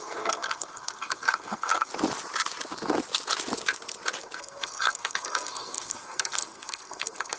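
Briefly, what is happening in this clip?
Masking tape being peeled and crumpled by hand: a dense, irregular string of crackles, rips and crinkles with a few sharper snaps.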